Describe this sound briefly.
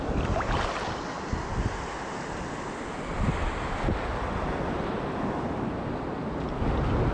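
Ocean surf washing and breaking around a wader standing in the water, with wind rumbling on the camera microphone in gusts.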